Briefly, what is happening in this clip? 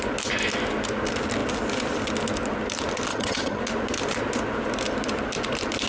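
Plastic mirror cube being turned by hand: irregular clicks and clacks as its layers are twisted and snap into place, over a steady background hiss.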